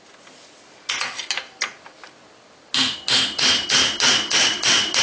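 A hammer rapping about eleven times, roughly three blows a second, on a flat steel bicycle wrench hooked onto a bicycle's bottom bracket cup, each blow ringing high and metallic, to knock the stuck cup loose. A few lighter metal clicks come first, about half a second in, as the wrench is handled.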